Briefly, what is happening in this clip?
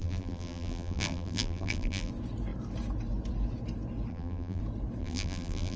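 Eating sounds in a car cabin: scattered small clicks and crackles of chewing and of a foam food container and wrappers being handled, over a steady low cabin hum.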